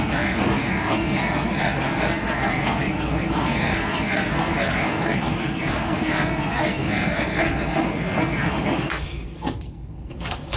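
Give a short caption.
Handheld butane torch burning with a steady hiss as it is played over wet acrylic paint.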